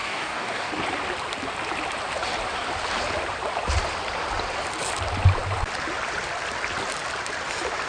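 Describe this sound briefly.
Steady rush of running water, with a few brief dull low thumps.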